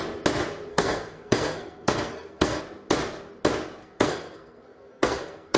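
Body hammer striking the sheet steel of a 1955 Commer truck fender against a dolly, about two blows a second, each with a metallic ring, with a short pause near the end. This is hammer-and-dolly work to bring the edges of a tack-welded butt seam flush.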